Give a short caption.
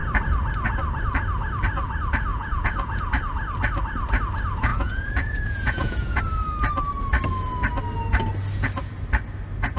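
Police car siren yelping fast.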